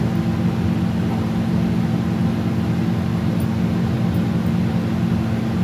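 Steady low mechanical hum with hiss, even in level throughout.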